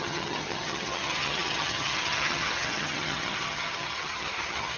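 Hornby OO gauge Toby the Tram Engine model running along the track with its two coaches: a steady whir of the small electric motor and wheels rolling on the rails.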